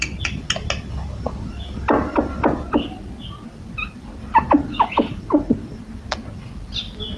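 Male rose-ringed parakeet making soft, short clicks and chirps, with small clusters about one and a half seconds in and again about four and a half seconds in.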